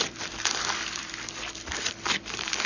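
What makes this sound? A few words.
slime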